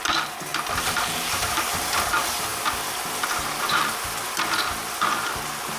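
Continuous sizzling frying sound, broken by several light clacks of toy food and utensils on a wooden toy stovetop and pan.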